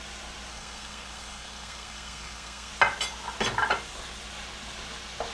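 Ground pork and chopped vegetables sizzling in a stainless steel sauté pan, a steady hiss. About two and a half seconds in, a wooden spoon scrapes and knocks against the pan several times in quick succession as the meat is broken up.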